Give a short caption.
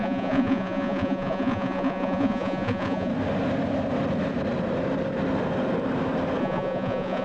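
English Electric Class 50 diesel locomotive passing with its train.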